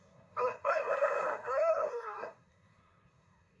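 A rooster crowing once, a call of about two seconds that starts about half a second in and drops in pitch at the end.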